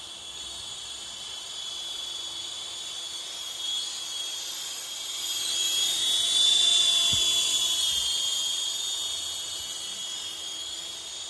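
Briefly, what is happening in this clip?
Small electric RC helicopter (WL Toys V913) whining steadily in flight from its motor and rotor, the pitch wavering slightly with throttle.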